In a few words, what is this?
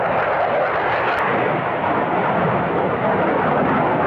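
jet engine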